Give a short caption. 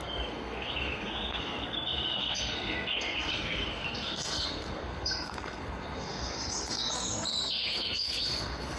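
Woodland birdsong: several small birds chirping and singing in short phrases over a steady background hiss.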